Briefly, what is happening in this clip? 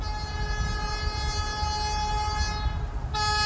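NJ Transit River Line Stadler GTW diesel light-rail car sounding its horn: a long blast, a short break.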